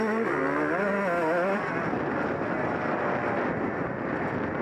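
Honda CR125 two-stroke motocross engine under way, revving up and down in pitch over the first couple of seconds, then running on with a rougher, less pitched sound.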